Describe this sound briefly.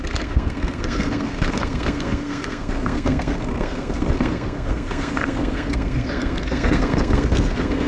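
Electric mountain bike ridden down a dirt trail: tyre and rattling noise with wind on the microphone and a steady hum throughout.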